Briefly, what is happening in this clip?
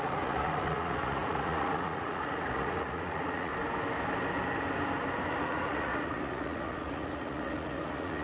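Electric street trams running on the rails below.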